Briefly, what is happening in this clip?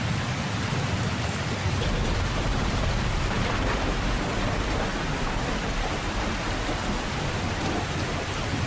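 Steady rain falling.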